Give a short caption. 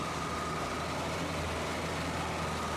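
Off-road truck's engine under heavy load while driving through deep mud: a loud, steady engine drone.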